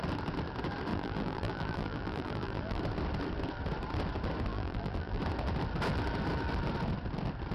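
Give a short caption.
Fireworks finale: a rapid, overlapping barrage of shell bursts, loud throughout.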